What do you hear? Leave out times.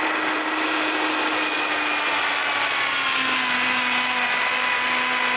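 Countertop blender running steadily, blending a thick vegetable-based cheese sauce.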